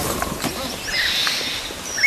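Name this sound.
birds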